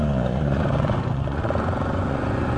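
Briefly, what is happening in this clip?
Sport quad (ATV) engine running under way, heard from the rider's seat, with the engine note rising and easing off as the throttle is worked.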